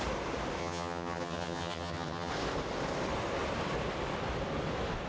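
Steady, loud rushing of water through a narrow rock canyon, with wind noise on the microphone.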